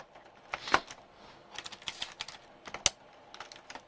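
Small clicks and light clatter of spare iPhone parts, batteries and screen pieces, being picked up and set down, with two sharper clicks about a second in and at about three seconds, over a steady low hiss.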